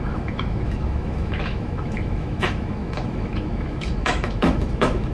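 Wet chewing and lip-smacking of a mouthful of soft, custardy durian flesh eaten by hand, with several sharp smacks in the second half.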